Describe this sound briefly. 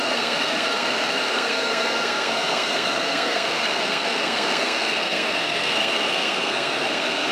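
F-35A Lightning II's Pratt & Whitney F135 turbofan idling on the ground.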